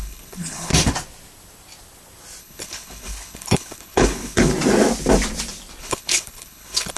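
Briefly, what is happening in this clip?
Cardboard boxes handled on a wooden table: a lid lifted off, boxes stacked and set down with scattered knocks and scrapes, and rustling of packaging.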